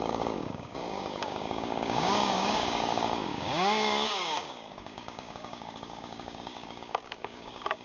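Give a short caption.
Top-handle chainsaw cutting through a western hemlock stem at full throttle in several bursts, revving up and dropping back to a lower idle between cuts.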